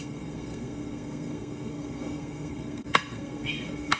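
Chef's knife cutting kiwi on a wooden cutting board, with two sharp knocks of the blade on the board about three and four seconds in, over a steady low kitchen hum. A short, high-pitched animal call sounds just before the end.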